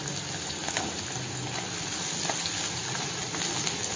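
Chopped onions sizzling steadily as they fry in hot cooking oil in a non-stick wok, with a few light ticks and scrapes from a spatula stirring them.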